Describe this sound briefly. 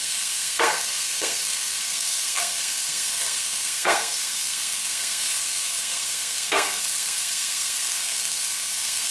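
Small plastic jars being knocked and set down on a wooden shelf by a toddler's hands.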